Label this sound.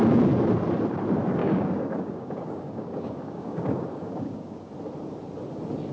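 rumble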